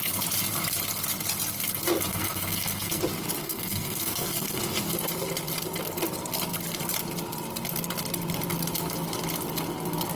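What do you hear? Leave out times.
Beaten egg frying in hot cooking oil.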